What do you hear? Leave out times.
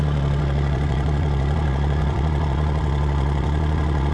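Pickup truck's engine idling steadily right after starting, heard at its MBRP aftermarket exhaust tailpipe.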